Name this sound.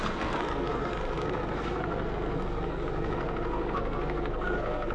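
vehicle collision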